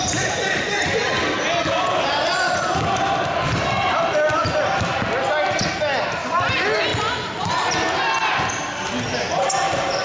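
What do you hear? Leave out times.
Basketball being dribbled on a hardwood gym floor during a game, with many voices of players, coaches and spectators calling out, reverberating in the large gym.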